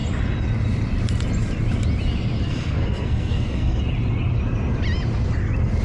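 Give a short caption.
Birds chirping here and there over a steady low rumble, with a few sharp clicks.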